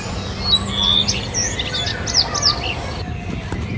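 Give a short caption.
Birds singing: quick trilled, chirping phrases in two bouts.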